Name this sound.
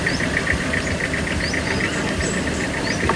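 insects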